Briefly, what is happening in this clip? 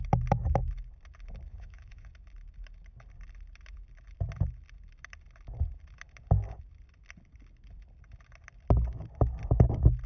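Muffled knocks and water movement heard through a GoPro's waterproof housing underwater: irregular clusters of dull thumps over a low steady rumble.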